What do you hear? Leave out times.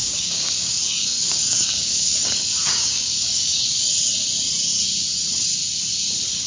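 Steady high-pitched chorus of insects in tropical village gardens, with a faint regular pulsing.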